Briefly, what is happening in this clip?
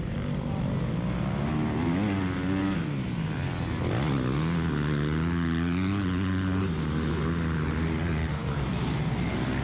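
Several motocross dirt bikes' engines revving up and down as they ride the track, the pitch rising and falling again and again as they accelerate and shift, over a steady rushing noise.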